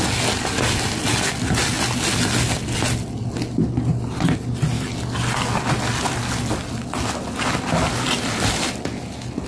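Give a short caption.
Bubble wrap crinkling and a kraft cardboard mailer box being folded and handled, with many scattered sharp clicks and taps from the cardboard and plastic.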